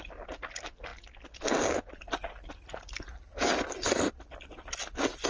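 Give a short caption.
A person slurping and chewing noodles up close: repeated short, loud slurps of noodles, with wet chewing between them. A steady low hum runs underneath.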